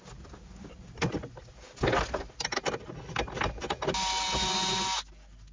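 Clicks and knocks from handling the charger and screws, then a DeWalt cordless drill whirring steadily for about a second as it drives a stainless steel screw into the mount. A second run of the drill starts right at the end.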